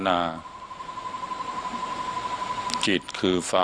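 A night animal's steady trill, pulsing quickly and evenly at one unchanging pitch for about two and a half seconds.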